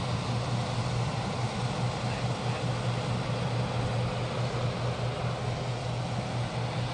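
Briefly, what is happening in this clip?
Chinese-made '120' rice combine harvester running steadily while cutting rice: an unbroken low engine drone with a dense, even mechanical noise above it.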